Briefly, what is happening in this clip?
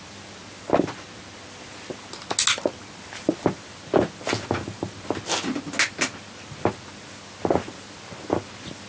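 A quiet room with a dozen or so brief, irregular faint clicks and ticks.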